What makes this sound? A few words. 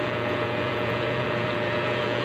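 rooster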